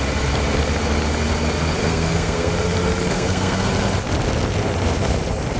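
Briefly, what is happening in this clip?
The fuel-injected inline-four of a 2001 Honda CBR1100XX Super Blackbird pulls at low revs in top gear up a climb, its pitch rising slowly, without jerking or choking.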